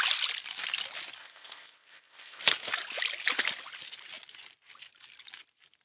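Irregular water sloshing and splashing from people wading in a pond, mixed with the rustle of a woven plastic sack being handled, with a few sharper splashes partway through; it cuts off about a second before the end.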